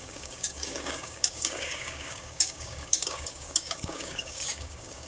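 Chicken wing tips being stirred in a pan of thick, sticky sauce: scattered light clicks and scrapes of the utensil and pieces against the pan, over a steady low hum.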